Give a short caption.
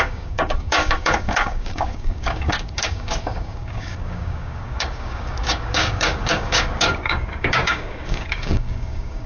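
Irregular small metal clicks and taps as bolts, washers and hand-tightened nuts are fitted to a perforated metal cargo-enclosure sidewall panel, the hardware knocking against the panel, with a few quick runs of clicks.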